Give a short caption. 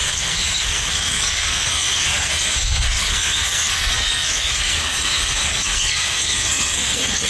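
A huge flock of blackbirds calling all at once: a continuous din of high, squeaky chatter, with irregular low thumps underneath.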